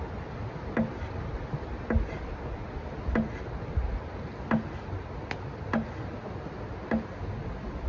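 Sharp clicks, roughly one every second and a quarter, from a small hand tool worked against the edge of a marble-pattern board.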